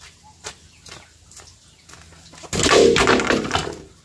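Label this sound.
chicken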